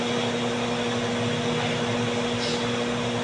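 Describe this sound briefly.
Electric fan running steadily: a constant whir of moving air with an even motor hum underneath.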